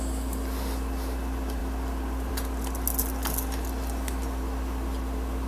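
Steady low electrical hum of room tone, with a few faint clicks and rustles about two and a half to three and a half seconds in as the recording device is handled.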